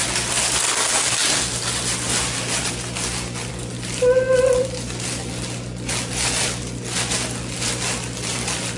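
Thin plastic packaging bag crinkling in irregular bursts as a new hair dryer brush is pulled out and its cord untied, loudest about a second in.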